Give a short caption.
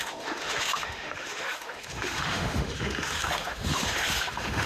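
Wind buffeting the microphone in gusts, with a walker's footsteps at an even pace.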